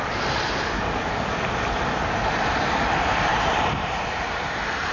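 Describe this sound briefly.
Boeing 737-800 jet engines at takeoff thrust: a loud, steady roar as the airliner climbs away.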